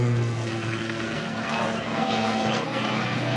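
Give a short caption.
Extra 330 aerobatic plane's piston engine and propeller heard from the ground.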